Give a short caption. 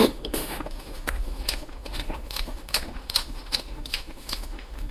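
A person biting into and chewing braised pork belly: a run of wet mouth clicks, smacks and crunches, with a few louder bites.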